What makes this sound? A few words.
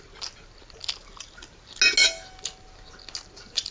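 fork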